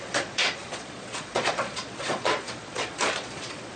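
Tarot deck shuffled by hand: a string of light, irregularly spaced card flicks and taps, about ten in all.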